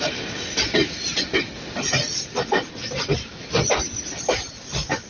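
Train running on the track, its wheels clattering with irregular knocks and clicks over a steady rushing noise.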